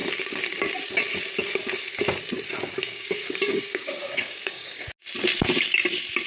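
Metal spoon scraping and stirring pieces of meat frying in an aluminium pot, with steady sizzling under many short scrapes against the pot. The sound cuts out for a moment about five seconds in.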